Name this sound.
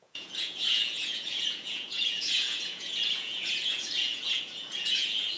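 budgerigar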